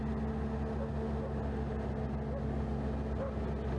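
Diesel engine of a piece of road-building machinery running steadily at an unchanging pitch, a constant low drone.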